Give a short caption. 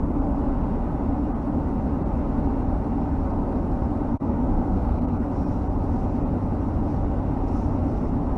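Car driving at steady speed on a paved road, heard from inside the cabin: a steady low rumble of tyres and engine.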